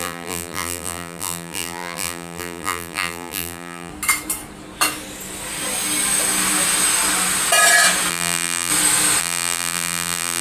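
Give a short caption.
Steel utensils clinking.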